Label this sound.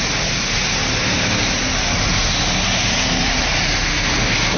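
recycling machinery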